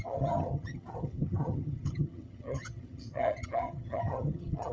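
African lovebird chick giving short, raspy begging calls in quick irregular runs while it takes formula from a feeding syringe, with soft low thumps underneath.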